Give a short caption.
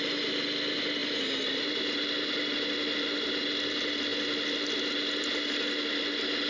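Hydraulic pump and electric motors of a 1:14-scale RC hydraulic machine running with a steady whine.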